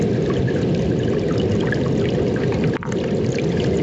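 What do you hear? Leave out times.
Running water: a steady rush with small splashes and trickles throughout.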